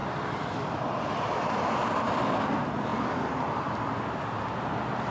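Road traffic noise from the street beside the park: a car passing, its tyre noise swelling about one and a half seconds in and easing off again.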